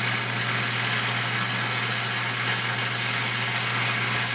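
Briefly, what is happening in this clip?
Flux-core wire-feed welding arc crackling steadily as a bead is laid on a steel log-splitter wedge at about 140 amps.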